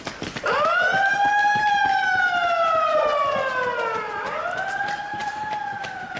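A siren wailing in two sweeps. It rises sharply about half a second in, falls slowly over about three and a half seconds, then rises again and falls slowly.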